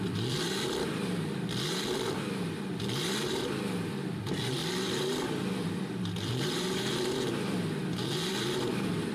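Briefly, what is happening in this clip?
Maserati 8CM's supercharged 3-litre straight-eight running stationary.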